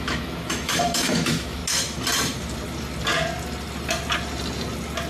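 A utensil scraping and tapping against the inside of a nonstick cooking pot as debris is cleared out of it: a quick run of short scrapes and knocks in the first couple of seconds, then a few more spaced out.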